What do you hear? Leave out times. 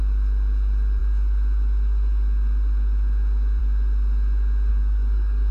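Steady low hum with a faint hiss, the background of the recording with nobody speaking.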